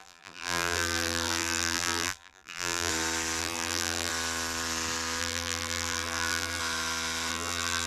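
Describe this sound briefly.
A handheld electric power tool is switched on and off in about eight runs.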